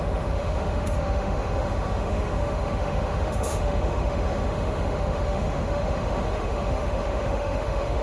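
V/Line N class diesel-electric locomotive idling at a standstill: a steady low engine rumble with a faint, even hum of higher tones over it.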